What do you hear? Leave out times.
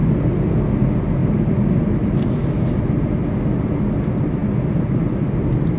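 Steady low road and engine rumble heard inside the cabin of a moving car.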